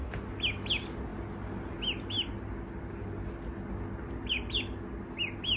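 Ducklings peeping: about eight short, high, falling peeps, mostly in quick pairs, over a faint steady hum.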